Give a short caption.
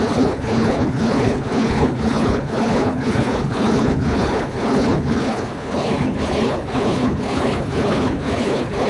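Reciprocating multi-blade gang saw cutting a stone block into slabs: the blade frame rasps back and forth through the stone in a steady, even rhythm.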